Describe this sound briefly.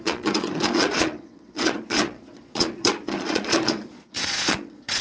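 Electric arc welding on steel, crackling and sizzling in a series of short welds that start and stop abruptly, with brief gaps between them.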